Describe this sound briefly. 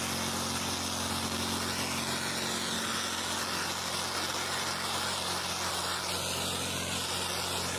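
Pressure washer engine running steadily, with the hiss of the high-pressure water jet from the wand striking concrete.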